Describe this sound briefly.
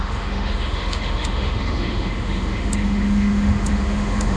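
A steady low engine hum.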